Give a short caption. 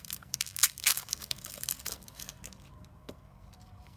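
Crinkly plastic-foil wrappers rustling and crumpling in hands, in two long spells with a short quiet gap between them.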